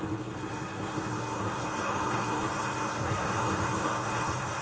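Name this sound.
boat horn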